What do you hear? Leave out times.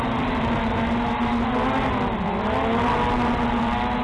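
Quadcopter drone's motors and propellers running with a steady loud whine, heard up close through its own onboard camera.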